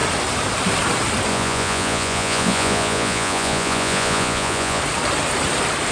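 Steady rushing of a fast-flowing river running over rocks.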